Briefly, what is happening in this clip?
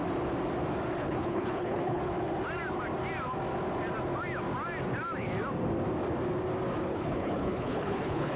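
A field of race trucks running at speed around a short oval track, the engines of the pack droning together with their pitch rising and falling as the trucks go through the turns and past.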